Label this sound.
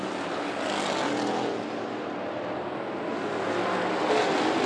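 race car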